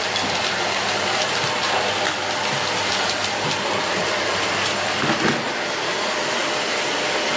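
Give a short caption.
Dyson Big Ball Animal (CY23) cylinder vacuum cleaner running steadily, with a steady whine, while its floor head is worked over kitchen floor mats. A few brief knocks come from the head and wand bumping along.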